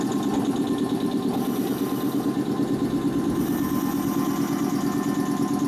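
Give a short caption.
Nankai 7100 series electric train coming to a stop at the platform and standing, its under-floor equipment running with a steady, rapid pulsing hum.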